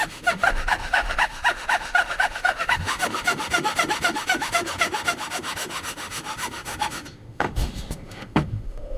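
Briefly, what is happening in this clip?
Handsaw cutting through hardwood in rapid back-and-forth strokes.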